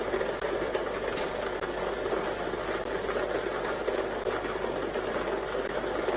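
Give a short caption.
Lottery ball draw machine running: a steady mechanical whir with the balls tumbling in its mixing chamber.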